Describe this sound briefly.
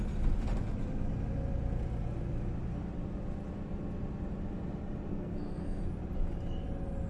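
Interior noise of a moving MAN Lion's City A20 NL city bus: its rear-mounted six-cylinder diesel engine and drivetrain running steadily under way.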